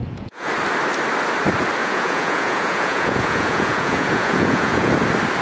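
Wind buffeting the microphone, then, after a sudden cut under half a second in, the steady, even rush of a small mountain stream cascading over rocks.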